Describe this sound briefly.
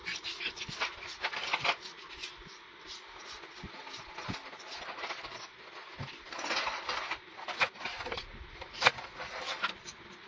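Vegetable preparation: napa cabbage leaves torn apart and handled with crisp crackles and scrapes.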